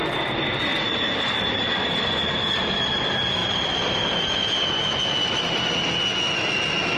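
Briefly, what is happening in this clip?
Boeing B-52H Stratofortress's eight TF33 turbofan engines on a low pass: a loud jet rumble with a high whine that slides slowly down in pitch as the bomber goes by and away.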